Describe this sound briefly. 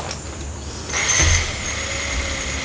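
Cordless drill.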